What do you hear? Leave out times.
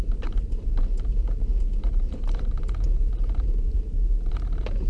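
Nissan Xterra Pro-4X driving slowly, heard inside the cabin: a steady low rumble of engine and tyres, with scattered light ticks and rattles.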